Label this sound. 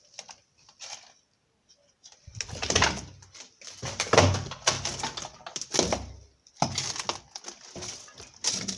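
footsteps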